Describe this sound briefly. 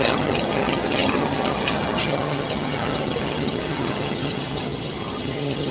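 Brastemp Ative! BWP11 top-loading washing machine filling its tub: water pours in over the clothes in a steady rush.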